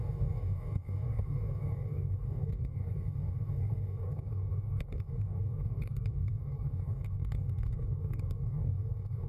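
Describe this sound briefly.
Steady low rumble of wind buffeting the microphone of a handlebar-mounted camera on a moving road bike, with scattered light clicks and rattles from the ride.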